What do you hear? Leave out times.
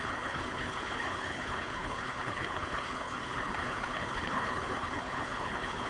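Small open skiff running under outboard power: a steady motor sound mixed with water rushing and spraying along the hull, and wind on the microphone.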